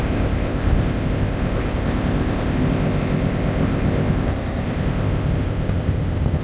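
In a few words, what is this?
car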